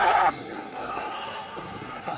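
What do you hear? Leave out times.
Indoor basketball game echoing in a large gym hall: the ball bouncing on the court and players' voices.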